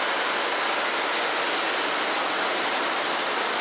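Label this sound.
factory machinery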